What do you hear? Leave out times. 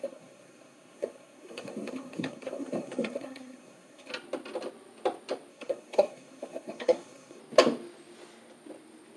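Electrical wires being handled and bent into place at a metal breaker panel.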